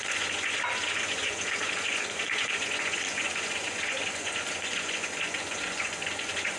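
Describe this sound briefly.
Sliced onions frying in oil in an aluminium pot: a steady sizzle with scattered knocks of a spoon stirring against the pot.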